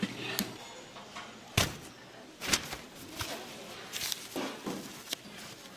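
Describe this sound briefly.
Donuts frying in hot oil in a cast-iron cauldron, with a steady crackle over a low hum.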